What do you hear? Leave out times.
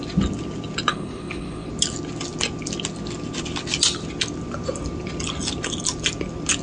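Close-up chewing of a mouthful of food, with irregular wet mouth smacks and sharp little clicks scattered throughout, over a faint steady hum.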